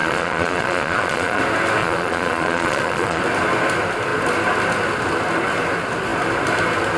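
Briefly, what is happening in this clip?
Small metal-turning lathe running steadily, its chuck spinning, a continuous even machine whir with no pauses.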